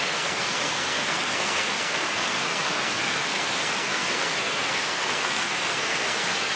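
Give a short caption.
Small waterfall rushing steadily: a narrow stream of water falling down a rock face and splashing onto the rocks below.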